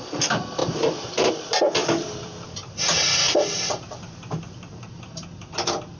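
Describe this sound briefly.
Cab of an SNCF Z 5300 electric multiple unit: two short loud hisses and scattered clicks from the cab equipment.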